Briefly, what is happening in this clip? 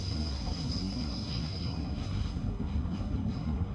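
Rumble of a Queensland Rail electric suburban train running, heard from inside the carriage, with a steady low hum.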